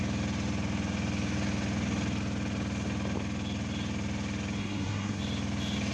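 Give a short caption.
Auto-rickshaw engine running as it drives through traffic, heard from inside the cab.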